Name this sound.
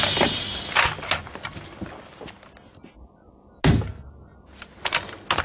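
sniper rifle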